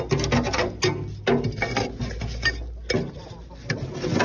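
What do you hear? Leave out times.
Hand scraping in irregular rasping strokes, with sharp knocks in between: a scraper working on grimy tractor parts.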